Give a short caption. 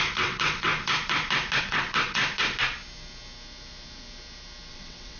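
Mallet tapping a hand chisel into a gunstock's wood.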